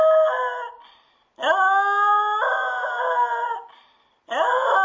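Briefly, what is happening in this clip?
A small white terrier-type dog howling.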